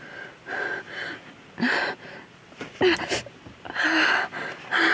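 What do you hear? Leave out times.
A person gasping in short, ragged breaths, dazed and hurt after a car crash.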